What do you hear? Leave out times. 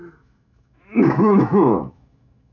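A man's voice.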